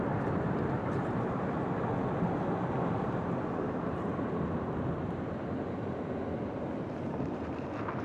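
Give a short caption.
Car driving, heard from inside the cabin: a steady rumble of tyres and engine.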